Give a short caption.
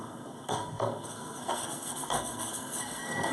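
Dishes being washed by hand in a stainless steel sink: water running with frequent clinks and knocks of dishes and a pan being handled.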